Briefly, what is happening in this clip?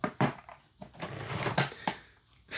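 Hands working a LEGO 9V train set's track power cable and its plastic parts.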